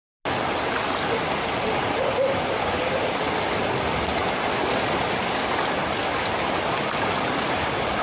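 Shallow rocky stream running over stones, a steady rush of water that starts suddenly after a moment of silence.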